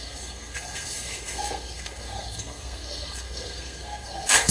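A homemade wooden pulley crossbow fires and its arrow strikes the target board: two sharp cracks about a fifth of a second apart near the end. Before them, only faint bird calls.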